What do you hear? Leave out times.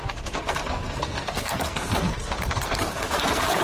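Thunder rolling.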